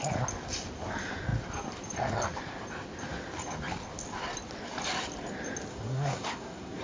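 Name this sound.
dog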